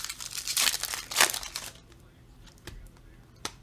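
Foil wrapper of a Donruss Optic basketball card pack crinkling and tearing as it is handled, busiest in the first two seconds. After that come a few light clicks of cards being handled.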